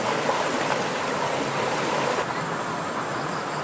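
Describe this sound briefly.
A shallow river rushing over rocks: a steady, even rush of water.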